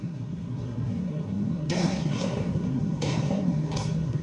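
Metal planter parts clanking against each other and the concrete floor as they are handled, three sharp clanks over a steady low hum.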